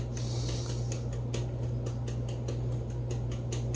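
Ground mustard being sprinkled lightly from a spice container: faint, quick ticks, about four a second, over a steady low hum.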